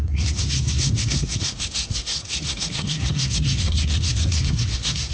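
Small hand brush scrubbing a stone angel statue on a headstone, in rapid back-and-forth strokes.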